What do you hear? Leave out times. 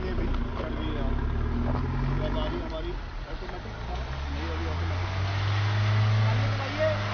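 Mahindra Thar engine working under load through mud and up a steep slope.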